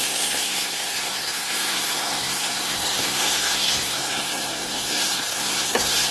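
Steady sizzling hiss from a hot pressure cooker as water is poured over moong dal and chopped fenugreek leaves fried in ghee, and the mix is stirred with a wooden spoon.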